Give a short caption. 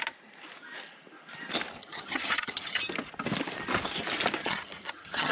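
Irregular knocks, clinks and rattles of wood and metal hardware being handled.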